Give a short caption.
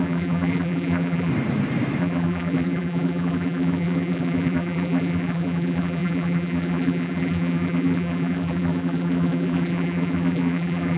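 Steady running noise inside the passenger cabin of a Tokaido Shinkansen N700A-series train: a constant low rumble with a faint high whine above it.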